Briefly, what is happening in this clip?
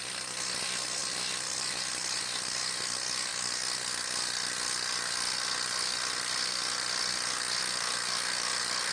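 DeWalt 12V brushless impact driver hammering steadily under load as it bores a 1-1/4 inch spade bit into a wooden board.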